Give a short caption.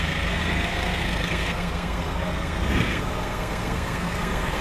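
Diesel engine of a backhoe loader running steadily at idle close by, with crowd voices in the background.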